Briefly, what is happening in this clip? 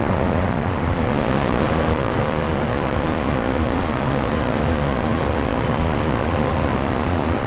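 Steady rushing air noise with a faint, even hum underneath, unchanging throughout.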